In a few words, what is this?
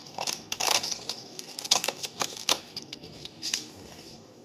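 printing calculator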